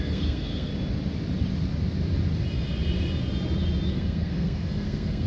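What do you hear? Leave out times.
Steady low engine rumble.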